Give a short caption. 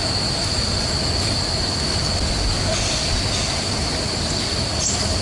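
Steady, high-pitched drone of insects.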